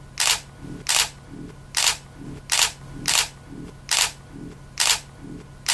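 A run of about nine short, sharp clicks, spaced a little under a second apart, over a faint steady hum.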